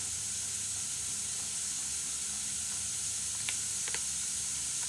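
Steady background hiss with a few sparse computer keyboard key clicks, a small cluster of them near the end.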